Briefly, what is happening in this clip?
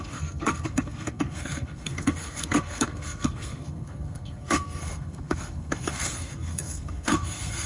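Scattered light taps and clicks of a kitchen utensil against a dish while milk is put onto the top crust of an apple pie. A few of the clicks ring briefly, and a low steady hum runs underneath.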